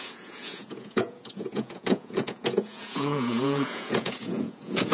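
Handling noise: a run of irregular clicks, taps and rustles as a hand moves over a car's interior trim and floor mat, with a brief murmured voice a little past halfway.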